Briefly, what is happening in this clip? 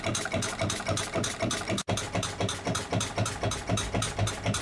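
Home-built single-cylinder horizontal model diesel engine (20 mm bore, 44 mm stroke, converted from a hot bulb engine) running steadily, its firing and valve gear making a fast, even beat.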